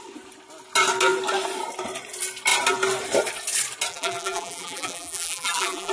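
A long metal stirring rod scraping and clinking against the side of an aluminium deg as chunks of meat are stirred in their hot fat, with a frying hiss underneath. The stirring starts about half a second in and goes on in repeated strokes with sharp clinks.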